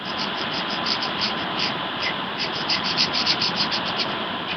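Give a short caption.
Black felt-tip pen scribbling on paper while colouring in.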